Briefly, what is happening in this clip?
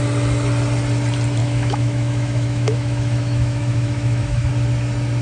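Swimming-pool filter pump humming steadily.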